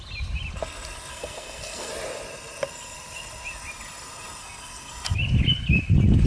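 Birds chirping over a steady high insect drone. From about five seconds in, a loud, irregular low rumbling noise takes over.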